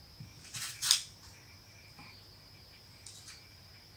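Y-shaped vegetable peeler scraping strips of skin off an apple: a couple of short scratchy strokes about a second in and another near three and a half seconds, over a faint steady high whine.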